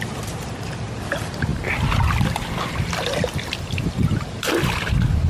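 A wire-mesh crawfish trap being set into shallow pond water: irregular splashing and sloshing, with one sharp splash near the end and low bumping noises.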